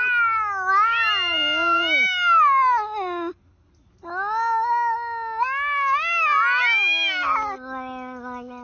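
Cat meowing: two long, drawn-out, wavering meows with a short pause between them, then a lower, steadier call sliding down in pitch near the end.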